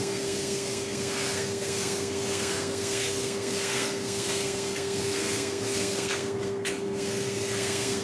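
Charcoal scraping across a large sheet of paper in repeated sweeping circular strokes, about two a second, over a steady hum. A sharp click near the end.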